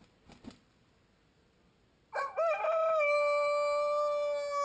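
A rooster crowing once, starting about two seconds in: a broken, wavering opening, then a long held note that falls away at the end. A few faint ticks come before it.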